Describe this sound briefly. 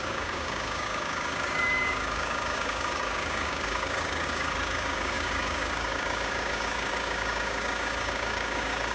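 Mazda Bongo Friendee's 2.5 L WL turbo-diesel engine idling steadily.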